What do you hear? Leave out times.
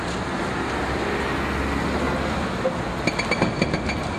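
Liebherr 954 high-reach demolition excavator running, its boom attachment breaking and crunching reinforced concrete cladding.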